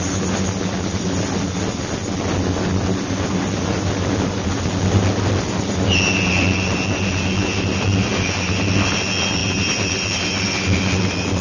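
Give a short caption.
Water pouring from a flow-through ultrasonic shower nozzle into a tank: a steady rush with a low hum and a constant high whine.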